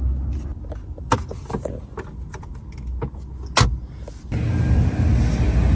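Light clicks and taps of hands handling a car's interior fittings, with one sharper click about four seconds in. A steady low rumble starts suddenly just after it, and another click comes near the end.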